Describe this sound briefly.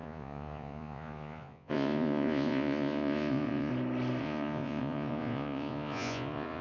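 Single-engine propeller light aircraft flying overhead: a steady engine-and-propeller drone.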